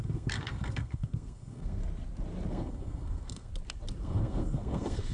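Wind buffeting an action camera's microphone as a low rumble, with clicks and rattles from handling a baitcasting rod and reel. Near the end comes a short high whine, the reel's spool spinning out on a cast.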